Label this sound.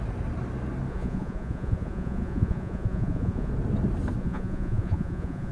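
car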